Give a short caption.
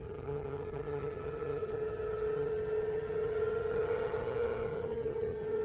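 2019 Yamaha R6's 599 cc inline-four engine through an Akrapovic Evolution Racing exhaust, running at very high revs under way.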